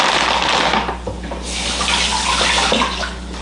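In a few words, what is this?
water tap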